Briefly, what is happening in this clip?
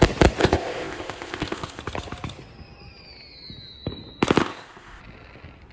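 Consumer fireworks going off close by: a rapid string of crackling pops.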